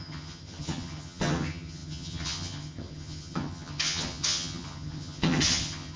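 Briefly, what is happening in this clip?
Sword-and-dagger sparring in a large echoing hall: scattered sharp knocks and thuds from blade contacts, stick strikes and footwork on the floor, about six in all.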